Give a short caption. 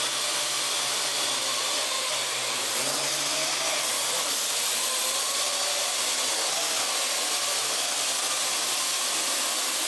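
Parrot AR.Drone quadcopter hovering: its four electric motors and propellers whirring in a steady buzzing whine, pitch wavering slightly as it holds position.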